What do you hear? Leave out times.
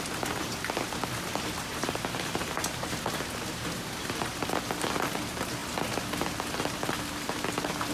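Steady rain falling, an even hiss with many separate drops tapping at irregular moments throughout.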